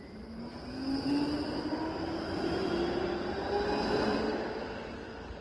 Soundscapes > Urban
Tram passing Recording 33
Rail, Train, Tram